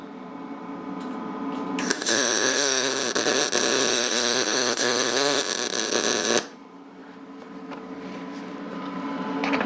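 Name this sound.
welder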